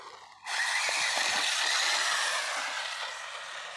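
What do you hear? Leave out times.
WLtoys 12428 electric RC buggy accelerating on concrete: its motor and gears whine over the rush of the tyres. A loud burst cuts off early.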